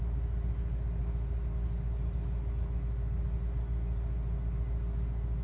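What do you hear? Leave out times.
Steady low rumble of a moving Adelaide Metro diesel railcar heard from inside the carriage, with a constant hum running through it.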